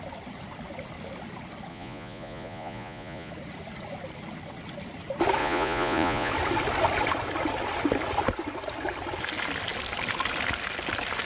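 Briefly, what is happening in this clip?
Small creek running steadily over stones.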